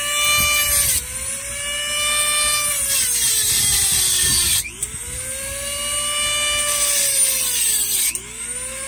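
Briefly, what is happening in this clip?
Handheld rotary tool with a cutoff wheel grinding through the governor arm of a 5.5 hp small engine.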